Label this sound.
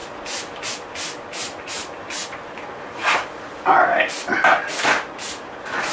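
spray bottle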